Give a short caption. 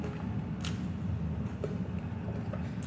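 Close-up mouth sounds of a person chewing a mouthful of noodles, with small wet clicks and smacks over a steady low hum.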